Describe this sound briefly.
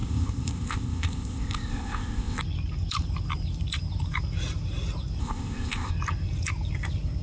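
Close-up chewing of a man eating spoonfuls of lap tao, a wet Lao algae salad, with sharp mouth clicks scattered throughout.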